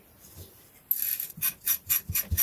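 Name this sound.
ratchet wrench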